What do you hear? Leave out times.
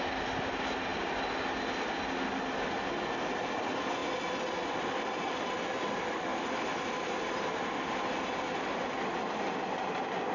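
R68 New York City subway train running through the station on the express track.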